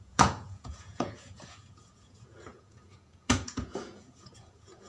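Wooden rolling pin knocking against the work surface and rolling out a round of dough: two sharp knocks, one about half a second in and one past the middle, with a few fainter knocks and quiet rubbing between.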